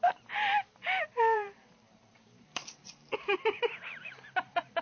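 People laughing in short, breathy bursts with a wheezing squeal. After a brief pause about one and a half seconds in, a fast run of giggling follows.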